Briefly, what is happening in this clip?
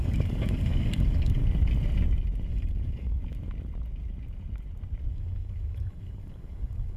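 Wind rumbling on the microphone.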